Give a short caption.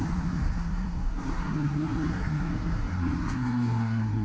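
Race-prepared BMW E36's engine at full throttle, heard from inside its stripped cabin. The revs climb through the gears, drop at each shift, and fall away under braking before it pulls hard again.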